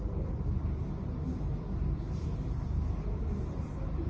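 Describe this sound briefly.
Steady low rumble of background noise, with a few faint ticks.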